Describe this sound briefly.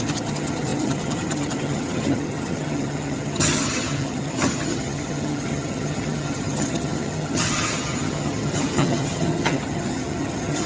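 Diaper bag packing and sealing machine running with a steady mechanical hum and hiss from its hot-air sealing outlets, broken a few times by loud crinkling of plastic diaper bags being handled at the machine.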